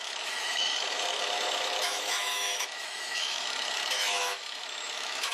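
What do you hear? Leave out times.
Cordless angle grinder with a sanding disc grinding back the edge of the fuel-filler opening in a fiberglass wide-body fender: a continuous rasping grind with the motor's whine underneath, easing off briefly a couple of times as the disc moves along the edge.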